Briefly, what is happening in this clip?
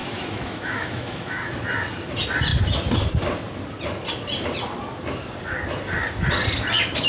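Birds squawking in short repeated calls.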